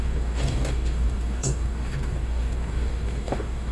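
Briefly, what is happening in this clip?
A baby chewing and mouthing finger food.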